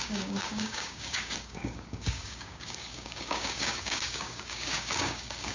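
Scissors snipping into a padded paper mailer, then the mailer crinkling and tearing as it is pulled open by hand: an irregular string of crackles and snaps.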